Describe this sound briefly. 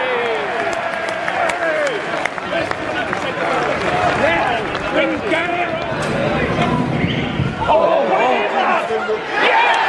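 Football crowd in the stands shouting and calling out during play, many voices overlapping.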